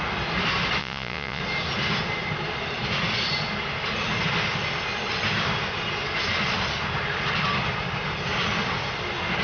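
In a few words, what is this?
freight train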